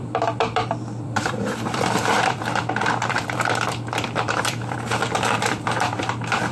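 Paper flour bag crinkling and rustling as it is tipped and shaken over a blender jar: a quick run of small crackles, densest from about a second in until near the end, over a steady low hum.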